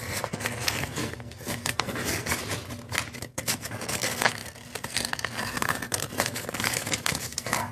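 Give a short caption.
Folded paper rustling and crinkling as it is handled, pressed and tucked, with an irregular run of dry scrapes and crackles.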